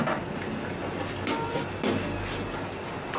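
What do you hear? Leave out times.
Balls of bread dough being rolled by hand and set down on a greased baking tray.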